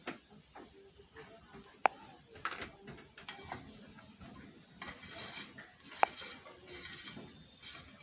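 Indian ringneck parrot bathing at a steel water bowl: faint splashing and wing-fluttering in spells, mostly in the second half, with two sharp metallic clinks, one about one and a half seconds in and one about five and a half seconds in.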